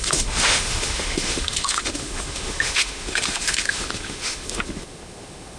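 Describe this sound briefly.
Handling noise at an ice-fishing hole: rustling, small clicks and sloshing of slushy water as a short winter rod is jigged over the hole.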